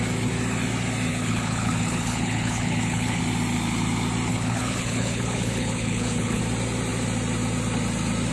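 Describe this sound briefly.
Diesel engines running steadily: a JCB 3DX backhoe loader working its arm and bucket and a Mahindra tractor idling.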